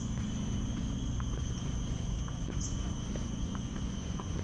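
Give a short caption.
A steady high insect chorus.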